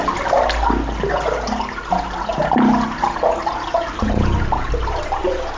Differdange, Luxembourg - The singing pipe
The same pipe as above, but 5 meters more far and playing a little bit with water. I'm in love with this pipe !
15 February 2015, 21:25